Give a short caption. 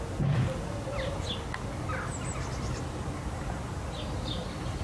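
House sparrows chirping in short, scattered calls.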